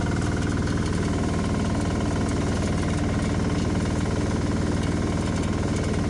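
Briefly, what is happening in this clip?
Small tracked rice combine harvester running steadily while cutting rice: a constant engine drone with the whir of the machinery, heard from the driver's seat.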